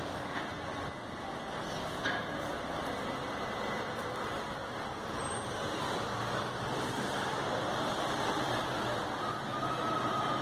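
Steady city-street traffic noise, with a departing bus's engine hum dropping away at the start.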